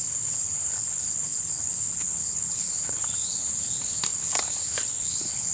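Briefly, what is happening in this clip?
Steady high-pitched buzzing of forest insects, with a few light clicks and rustles of leaf litter scattered through it.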